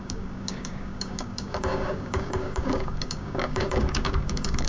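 Computer keyboard keys and mouse buttons clicking irregularly, several clicks a second, as keyboard shortcuts and mouse strokes are used on a computer.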